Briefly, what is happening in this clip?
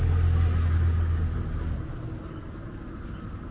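A motor vehicle passing close by on the street.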